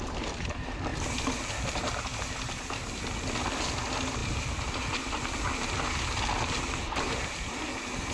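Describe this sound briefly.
Wind buffeting the microphone of a camera carried on a mountain bike on a cross-country dirt trail, with the rumble of tyres and trail underneath, rising and easing with the riding. A faint steady hum runs through it.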